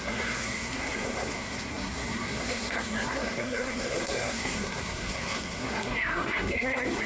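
Water running gently in a wooden gem-mining sluice trough under a steady low hum, with faint voices talking in the background now and then.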